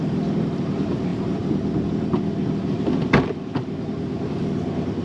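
Small boat's outboard motor running steadily at low speed. One sharp knock about three seconds in, with a lighter click just after.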